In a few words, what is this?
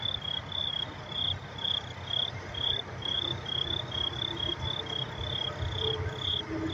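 cricket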